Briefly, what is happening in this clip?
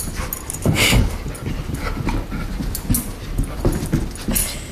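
A West Highland terrier and a larger dog play-fighting: short, irregular dog noises and scuffles, with several sharp clicks along the way.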